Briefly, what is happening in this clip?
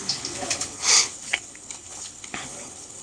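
Light handling noises of a disassembled smartphone.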